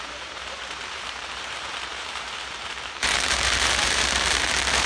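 Firecracker strings going off in a rapid, continuous crackle of pops, suddenly much louder about three seconds in.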